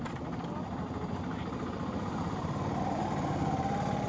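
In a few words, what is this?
auto rickshaw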